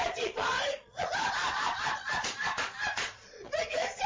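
A man laughing hard and loud, in high-pitched, shrieking bursts of excitement, with a brief break about a second in.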